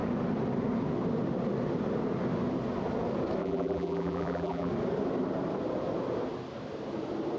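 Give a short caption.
Gulfstream G550's twin Rolls-Royce BR710 turbofan engines running loudly and steadily as the jet rolls along the runway, a low hum running through the jet noise.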